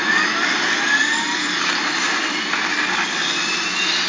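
Jet engine noise with several slowly rising whines, from a fighter-jet film clip played through the OnePlus 7 Pro's dual stereo speakers, with little deep bass.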